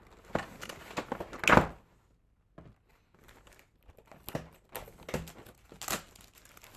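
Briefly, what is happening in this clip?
Plastic bags and cardboard packaging crinkling and rustling as they are handled, in irregular bursts.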